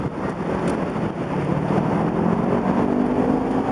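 City street traffic: a steady rumble with a bus's engine hum that grows louder about a second in.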